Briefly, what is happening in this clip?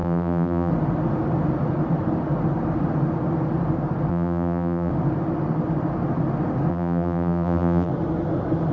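Steady cabin noise of a Boeing 737-700 in flight: the CFM56 engines' drone with a low hum, under a rush of air.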